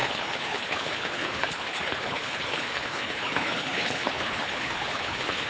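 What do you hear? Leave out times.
Steady rain falling on wet foliage: an even hiss with many small, scattered drop ticks.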